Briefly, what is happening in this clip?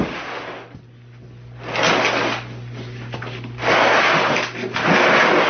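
Plastic sled loaded with split firewood dragged over the threshold and across a concrete floor: scraping and sliding in stretches.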